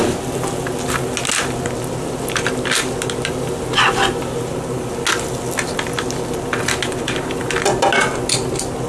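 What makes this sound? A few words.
spoon and skillet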